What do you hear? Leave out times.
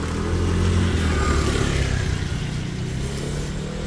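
A motor scooter passing close by.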